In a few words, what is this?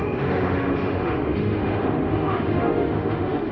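aircraft engine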